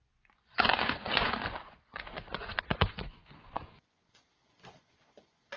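Crinkling and rustling of a plastic chip bag being handled, in two spells of about a second each, the second with sharper crackles. A few faint taps follow near the end.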